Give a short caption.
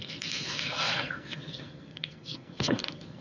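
Computer keyboard typing.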